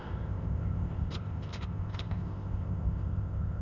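A steady, low engine rumble, like an engine idling, runs throughout. A few light clicks come about a second in and again around two seconds in.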